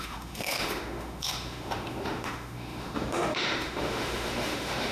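Close-miked crunching of a meat-loaded tortilla chip being bitten and chewed: a few sharp crunches about a second in and again around three and a half seconds, then steadier chewing.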